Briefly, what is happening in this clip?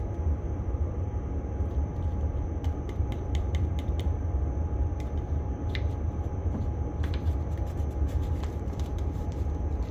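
Paper seasoning packet crinkling and ticking in the hand as the powder is shaken out of it, a string of small irregular clicks over a steady low hum.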